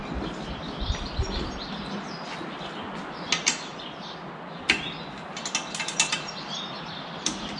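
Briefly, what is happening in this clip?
Hand wrench ratcheting and clicking in short, irregular runs, with light metal taps, as the propeller hub bolts are tightened and checked for torque.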